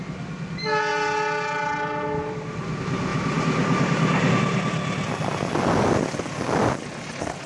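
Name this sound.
freight train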